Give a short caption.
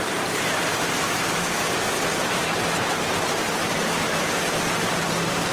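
Steady rush of waves and water, with a faint low boat-engine drone underneath at times.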